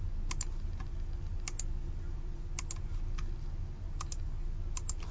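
Scattered clicks of computer keys, about half a dozen, some in quick pairs, over a low steady hum.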